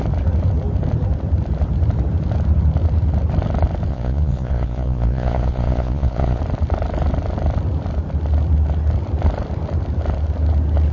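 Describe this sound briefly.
Vehicle driving at highway speed, heard from inside the cab: a steady low rumble of engine and tyre-on-road noise.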